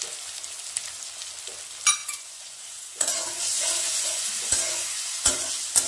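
Onions, capsicum and spice paste sizzling in oil in a metal kadhai, stirred with a wooden spatula that scrapes and knocks against the pan. The sizzle grows louder about three seconds in as the paste is worked into the hot oil, with a few sharp knocks of the spatula after that.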